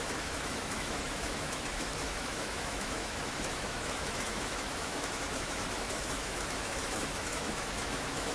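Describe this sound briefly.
Steady rain falling, an even hiss of drops with no distinct thunderclap.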